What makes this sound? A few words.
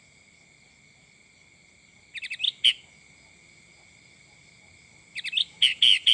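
bulbul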